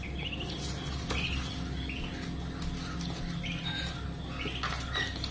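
A brood of young ducklings peeping softly, with short high chirps coming here and there.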